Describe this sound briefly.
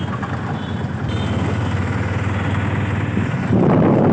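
Traffic noise heard from inside an open-sided auto-rickshaw on the move: its engine and road noise running steadily, swelling louder several times.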